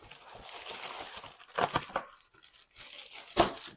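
Packaging being rummaged through and handled, rustling, with two sharp crackles, one about two seconds in and a louder one near the end.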